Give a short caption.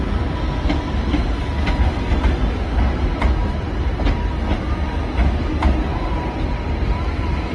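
Two coupled GWR Class 387 electric multiple units moving slowly over the station pointwork, with a steady rumble of wheels on rail.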